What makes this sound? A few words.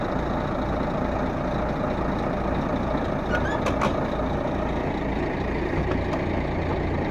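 truck engine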